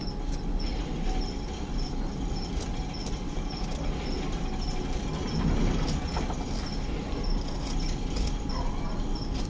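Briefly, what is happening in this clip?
Small hand gouge cutting into a wooden block: faint scrapes and little clicks as the blade takes off chips.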